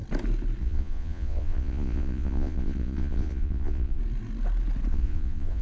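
Action-camera audio of a mountain bike riding fast down a dirt trail: heavy wind rumble on the microphone, with the tyres rolling over dirt and scattered sharp clicks and rattles from the bike.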